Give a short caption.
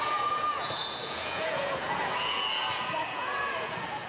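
Volleyball rally in a large gym: the ball being struck and bouncing now and then, over a constant echoing hubbub of players' and spectators' voices.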